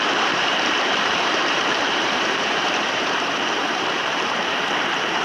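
Rushing water of a mountain stream: a steady, even rush that starts and stops abruptly.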